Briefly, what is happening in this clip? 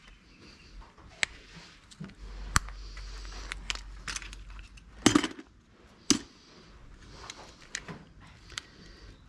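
Small metal clicks, clinks and scrapes at irregular intervals as a small microwave motor is pulled apart by hand for its copper coil.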